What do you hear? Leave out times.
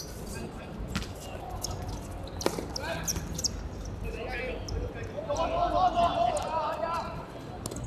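Football thumping as it is kicked and bounces on a hard outdoor court, in scattered sharp knocks.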